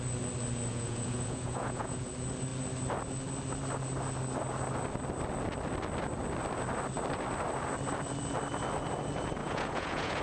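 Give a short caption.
Quadcopter's electric motors and propellers buzzing, heard from the camera on the drone itself. Their pitch steps up and down several times as the motors speed up and slow down.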